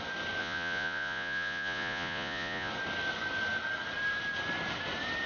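Loud even hiss with a steady high whine on an old VHS tape's soundtrack during a blank stretch of tape. The whine wavers slightly in pitch, and both stop abruptly at the end.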